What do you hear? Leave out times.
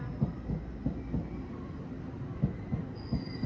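Taiwan Railways E1000 push-pull Tze-Chiang express coaches rolling past as the train arrives and slows, wheels clicking rapidly over the rail joints with high squeals coming and going.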